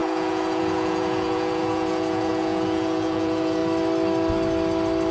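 Hockey arena goal horn sounding one long, steady multi-tone blast over crowd cheering, marking a home-team goal.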